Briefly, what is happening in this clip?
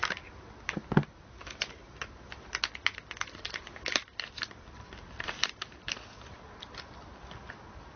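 Hands unpacking a small knife: a cardboard box is slid open and a clear plastic bag is rustled and crinkled.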